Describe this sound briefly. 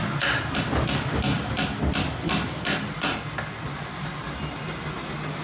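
A hammer driving steel nails into wood.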